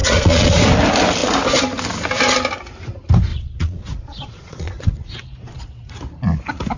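Plastic scoop digging into a bin of animal feed pellets, a loud rushing rattle of pellets for about two and a half seconds, followed by scattered knocks and clatter as the feed is carried.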